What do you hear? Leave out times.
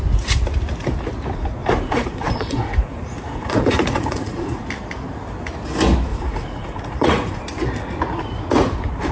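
PVC fence mid rail being slapped and pressed down by hand onto the slat panel. A few separate hollow plastic knocks.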